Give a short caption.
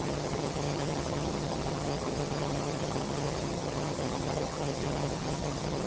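Underground waterfall swollen by heavy rainfall, pouring into a cave pool with a loud, steady rushing.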